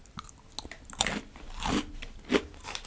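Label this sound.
chewing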